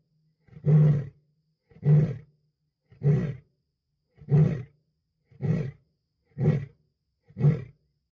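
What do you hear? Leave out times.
Male African lion roaring in a full bout: a few long, loud roars that rise and fall in pitch.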